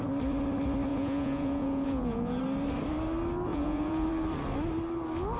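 Superbike racing engine at high revs, heard onboard, its pitch mostly held steady and dipping and rising a few times, over the steady rush of wind noise.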